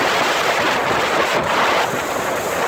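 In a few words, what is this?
vehicle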